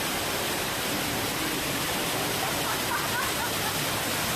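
The Rain Vortex, a large indoor waterfall, pouring down in a steady, even rush of water.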